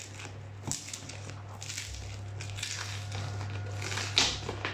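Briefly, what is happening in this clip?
Utility knife cutting and tearing packing tape on a large cardboard box.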